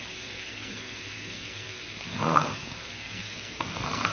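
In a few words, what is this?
girl breathing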